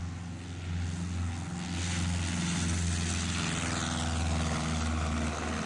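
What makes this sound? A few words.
airplane engine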